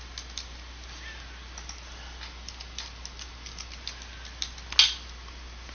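Keys clicking on a computer keyboard in scattered, faint keystrokes as text is typed, with one louder click about four and a half seconds in. A steady low hum sits underneath.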